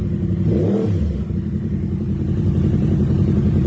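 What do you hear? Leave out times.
2018 Yamaha R1's 998 cc crossplane inline-four idling, with quick throttle blips.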